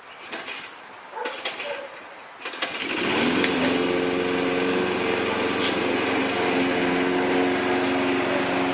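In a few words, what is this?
lawn mower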